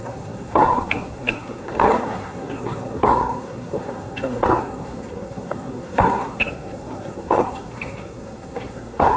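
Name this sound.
tennis ball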